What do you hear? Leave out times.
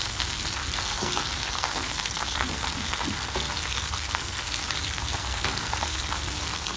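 Flour-coated chicken pieces deep-frying in a pan of hot oil: a steady sizzle with scattered fine crackles.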